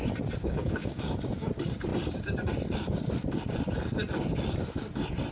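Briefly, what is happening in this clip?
Close-miked beatboxing: a dense, unbroken stream of deep bass sounds and clicks, with short hissing hi-hat-like sounds over it.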